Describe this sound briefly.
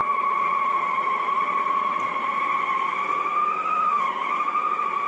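Shark Sonic Duo floor cleaner running with its polishing pad on a hardwood floor: a steady high motor whine that dips slightly in pitch a couple of times.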